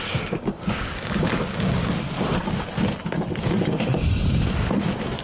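Hands working the anti-submarine strap of a six-point racing harness under a bucket seat: irregular rustling, knocks and clicks, with low rumbling bumps.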